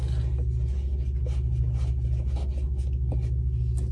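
A steady low hum with scattered light taps and clicks of small objects being handled close to the microphone.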